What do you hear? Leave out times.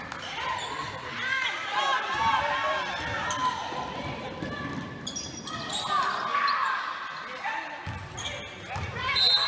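Basketball game sounds in a gym: a ball bouncing on the hardwood floor, sneakers squeaking as players cut and run, and voices calling out on the court.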